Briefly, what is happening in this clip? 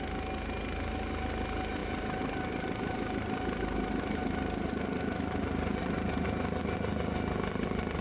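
Air ambulance helicopter with a shrouded tail rotor flying in and descending to land.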